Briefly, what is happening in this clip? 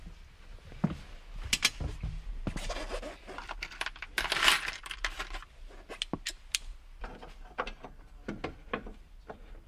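Irregular clinking, rattling and knocking of metal hardware and hand tools as installers fit the rear partition and seat area of a patrol car.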